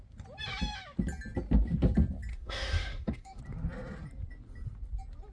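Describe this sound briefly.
Goats bleating in a crowded pen.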